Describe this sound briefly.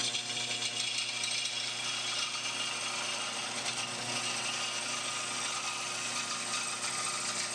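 Homemade wood lathe running with a steady motor hum while a turning tool cuts the outside of a spinning wooden bowl, giving a rough, scraping hiss. The cutting noise breaks off briefly several times as the tool is eased off and set back in.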